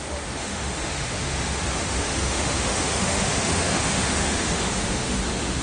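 Steady rush of falling water from the Düden waterfall, heard from inside a rock grotto. It grows a little louder around the middle.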